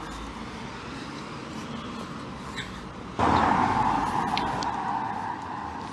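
Street traffic noise: a quiet steady background hum, then from about halfway in a louder rush of a car on the road that gradually fades away.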